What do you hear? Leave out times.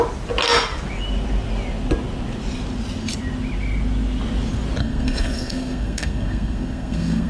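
A stainless-steel saucepan and a metal spoon knocking and clinking together, a short run of clinks with brief ringing.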